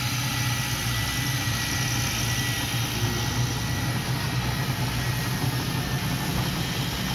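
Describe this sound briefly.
Komatsu D31P crawler bulldozer's diesel engine running steadily as the dozer pushes soil.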